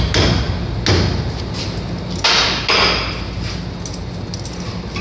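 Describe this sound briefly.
Hand hammer striking a railroad spike clamped in a bench vise.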